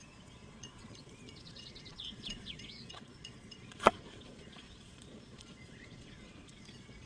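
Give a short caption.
Large kitchen knife chopping crisp lettuce and bell peppers on a wooden cutting board.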